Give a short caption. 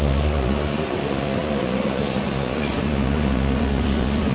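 New Flyer D40LF diesel transit bus heard from inside the cabin while riding.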